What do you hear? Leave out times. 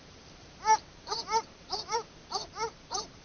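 Hunting dogs baying in the scrub.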